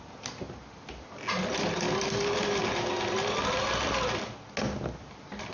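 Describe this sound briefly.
Electric domestic sewing machine stitching metallic trim onto fabric. A few sharp clicks come first.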